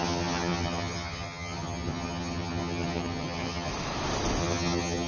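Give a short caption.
Small sea waves breaking and washing up a sandy shore in slow swells, with wind rumbling on the microphone.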